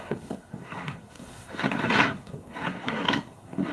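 Plastic K'nex model being handled on a wooden table top: its legs and joints rub, scrape and tap against the wood in an irregular run, loudest about two seconds in.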